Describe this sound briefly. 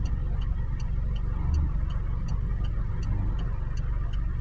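Road traffic going by: engines and tyre noise.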